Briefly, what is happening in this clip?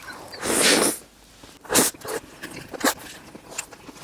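A person eating a hamburger: quiet chewing and mouth noises.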